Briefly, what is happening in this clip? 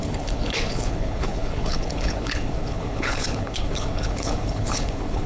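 A person chewing and biting crisp fried flounder close to the microphone, with scattered crunches and wet mouth clicks, over a steady low hum.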